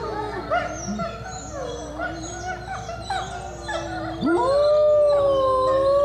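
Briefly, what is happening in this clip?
Wolf pack howling and whining close up, several howls overlapping with more distant wolves.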